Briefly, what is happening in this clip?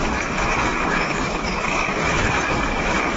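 Steady rush of flowing river water, with low wind buffeting on the microphone.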